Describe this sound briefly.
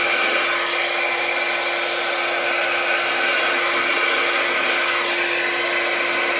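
Handheld electric hair dryer blowing steadily over wet acrylic pour paint to speed its drying.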